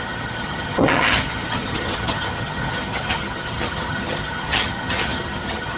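A short clatter about a second in, then a few faint scattered clicks: a bicycle saddle's seat-post clamp and its Allen bolts being handled and taken apart by hand.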